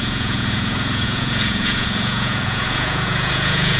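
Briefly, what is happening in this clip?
ATV engine running as the quad rides a rough dirt trail.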